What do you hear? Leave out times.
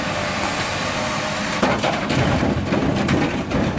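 Komatsu PC200 hydraulic excavator's diesel engine running steadily, with a high hydraulic whine that rises and falls as the boom and bucket move.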